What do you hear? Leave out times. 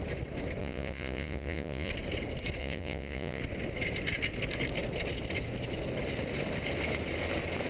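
A car driving along a gravel dirt track, heard from a camera mounted low on the outside of its door: a steady rush of tyre and wind noise over a low engine hum.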